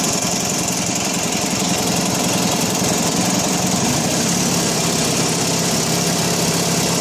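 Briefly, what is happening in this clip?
Turf Master 16/42 lawn tractor's 16 hp Briggs & Stratton engine running steadily through a homemade vertical exhaust pipe.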